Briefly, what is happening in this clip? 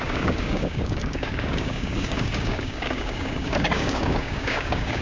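Wind rushing over the camera microphone on a moving mountain bike, with the tyres on the trail and frequent short clicks and rattles from the bike over rough ground.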